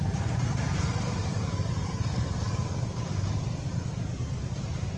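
Low, steady rumble of a motor vehicle engine that slowly fades away.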